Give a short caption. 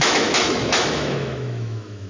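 Modified car engines revving hard in repeated quick blips.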